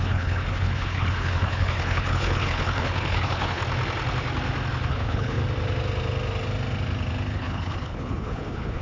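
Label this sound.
tractor engine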